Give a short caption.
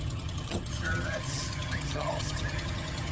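The 5.7-litre Hemi V8 of a 2014 Ram 1500 idling steadily and running smooth.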